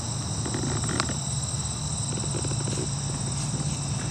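Insects trilling steadily in a grassy summer field, a high, finely pulsing chorus, with a few faint taps and rustles about a second in.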